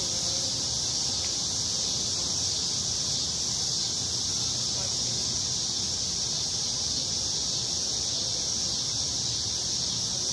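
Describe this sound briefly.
A steady, high insect chorus drones without a break, over a low steady hum, with a few sharp clicks.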